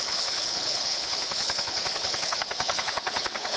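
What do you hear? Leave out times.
Turbine helicopter running on the ground with a steady high hiss.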